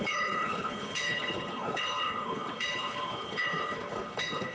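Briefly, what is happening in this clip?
Steam locomotive chime whistle, several notes sounding together, blowing the grade-crossing signal.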